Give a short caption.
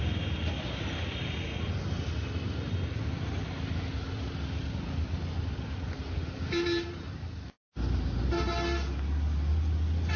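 Steady low rumble of a vehicle travelling on the road.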